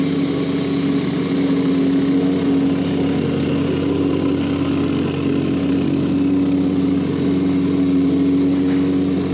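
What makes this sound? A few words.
plate compactor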